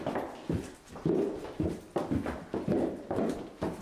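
A dog close by making a run of short, uneven, repeated sounds, about three a second.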